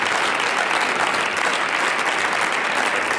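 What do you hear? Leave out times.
Members of parliament applauding from their benches: many hands clapping at a steady level.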